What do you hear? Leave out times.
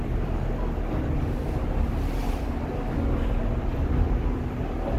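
Loud, steady low rumbling rush of noise with no pitch or rhythm.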